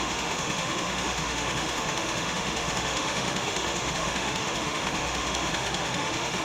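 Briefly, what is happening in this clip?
Diesel locomotive engine idling steadily close by, with a low pulsing throb.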